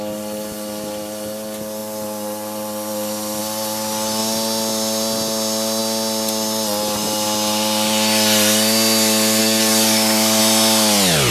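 Engine of a John Deere stand-on mower running steadily at high throttle while pulling a brick-weighted tow-behind aerator, growing louder as it approaches. About a second before the end the throttle is pulled back and the engine's pitch falls quickly toward idle.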